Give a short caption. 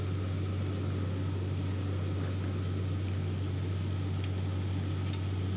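Borewell drilling rig running steadily: a heavy engine's deep, even drone with a broad hiss as water and cuttings gush out of the bore.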